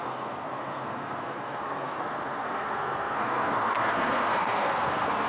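Street traffic noise, with a vehicle passing close by: its sound swells, peaks about three and a half seconds in with a falling pitch, then fades.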